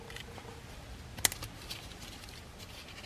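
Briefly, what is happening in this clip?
Handling noise from a metal in-line power steering filter being worked in gloved hands: rustling and small ticks.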